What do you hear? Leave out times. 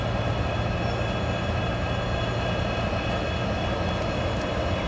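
Multi-section VL11.8 DC electric locomotive hauling a freight train and passing slowly, giving a loud, steady hum with several held high tones.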